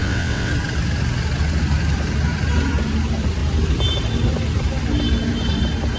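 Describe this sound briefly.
Steady traffic noise on a busy city street: the engines and tyres of passing vehicles make a continuous low rumble, with a few faint short tones mixed in.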